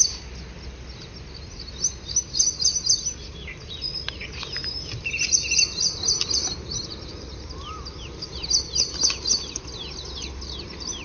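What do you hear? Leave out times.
Small birds singing.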